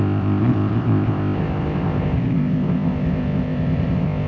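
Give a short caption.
BMW R1200GS LC's boxer-twin engine pulling at highway speed, its note climbing slowly as the bike speeds up.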